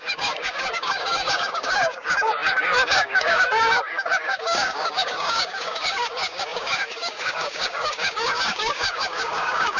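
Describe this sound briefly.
A dense, continuous chorus of honking bird calls from a large flock, used as a 3D-audio demonstration of a sound moving in a circle around the listener's head.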